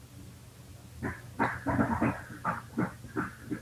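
A faint run of about eight short voice-like sounds, beginning about a second in and stopping just before the end.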